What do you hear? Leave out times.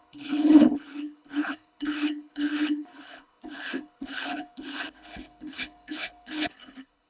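Rusty steel axe head being scrubbed and sanded by hand.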